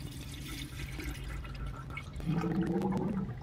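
Coolant being poured into a car radiator's filler neck: faint liquid pouring and filling. About two-thirds of the way through, a steady low hum starts suddenly, with a click shortly after.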